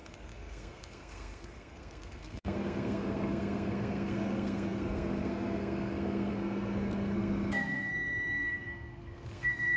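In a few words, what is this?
microwave oven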